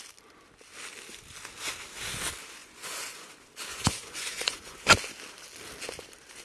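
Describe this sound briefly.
Footsteps crunching through dry leaf litter while brushing through undergrowth, with several sharp snaps like twigs breaking.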